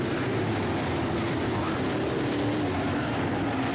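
Pack of dirt late model race cars' V8 engines running hard on the track, a steady loud roar, with one engine note dropping slightly in pitch near the end as a car goes by.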